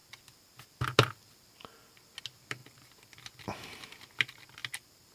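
Light, scattered clicks and ticks of a precision screwdriver turning a tiny screw in a plastic USB soldering iron body, with a louder pair of clicks about a second in.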